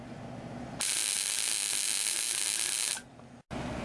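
High-voltage sparks from an ignition coil driven by a relay buzzer, snapping rapidly across a spark gap between two brass acorn nuts. It is a harsh, fast buzzing crackle that starts about a second in and stops abruptly about two seconds later, with a low hum before it.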